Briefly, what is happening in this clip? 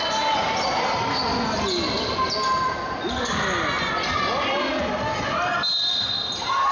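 Basketball game in an echoing sports hall: the ball bouncing on the wooden court, with players' shouts.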